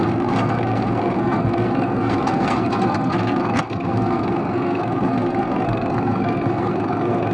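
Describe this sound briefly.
Steady, loud city traffic and road noise heard while riding a bicycle along a busy street.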